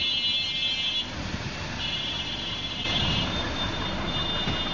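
Street traffic: a steady rumble of passing vehicle engines, with a high, buzzing tone that comes and goes three times.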